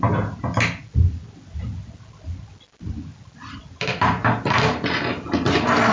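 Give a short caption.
K'nex plastic rods and connectors being handled and snapped together.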